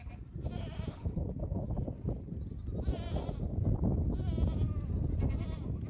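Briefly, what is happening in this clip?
A large herd of goats bleating: many separate wavering calls at different pitches, one after another and overlapping.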